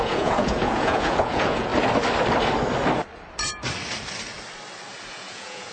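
Dense, loud clattering noise that cuts off suddenly after about three seconds. A sharp pop follows, then a quieter steady fizzing hiss as beer foam gushes up out of a bottle neck.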